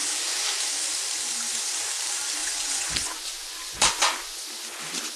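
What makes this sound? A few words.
tap water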